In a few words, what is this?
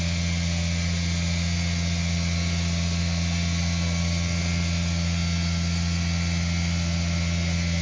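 engine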